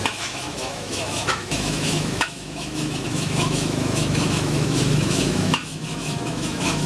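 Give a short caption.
Metal spatula scraping and clacking against a wok while spice paste sizzles in hot oil, with frequent sharp clicks over a steady frying hiss. This is the stage where the freshly pounded bumbu for nasi goreng is being fried before the vegetables go in.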